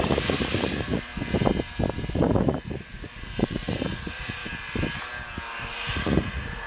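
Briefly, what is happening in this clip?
Snowmobile engine running steadily as the machine rides away across the snow, with uneven low buffeting noise on the microphone over it.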